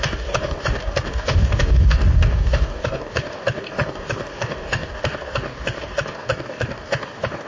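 Tractor front-end loader at work: its diesel engine runs with a regular clacking about four times a second, and a deep rumble swells for a second or so about one and a half seconds in.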